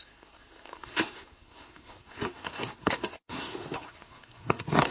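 Scattered faint crunches and knocks of thin, freshly refrozen ice being broken open at an ice-fishing hole, with a brief drop to silence a little over three seconds in and a few louder knocks near the end.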